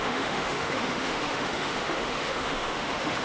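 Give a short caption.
Steady rush and splash of flowing water.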